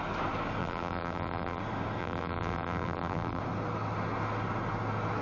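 New Holland CR 9040 combine running steadily under load while harvesting soybeans: an even machine drone with a constant low hum.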